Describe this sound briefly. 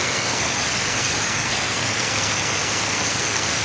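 Steady rain falling on palms and leafy trees, an even hiss that does not let up.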